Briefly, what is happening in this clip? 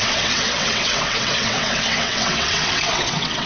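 Bathroom tap running into a sink, a steady rush of water.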